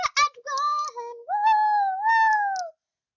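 A child's high voice singing a playful, wordless tune in short phrases, ending on a longer gliding note.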